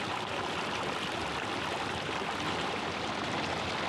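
Small mountain stream trickling and splashing over stones, a steady rushing hiss.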